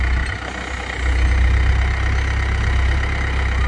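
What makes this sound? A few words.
truck engine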